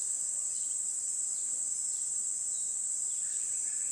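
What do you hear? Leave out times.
Steady high-pitched drone of insects in the forest.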